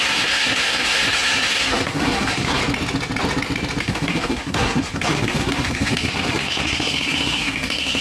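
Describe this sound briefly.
Turbocharged, fuel-injected Predator 420cc single-cylinder engine running steadily just after catching.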